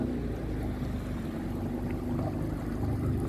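Yamaha jet ski's engine running at a steady pitch while underway, with water rushing along the hull.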